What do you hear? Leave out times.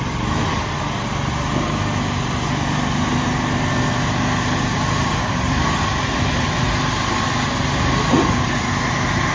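Small engine of a trailer-mounted Tajfun log loader running steadily, powering the crane as its grapple picks up and lifts a log.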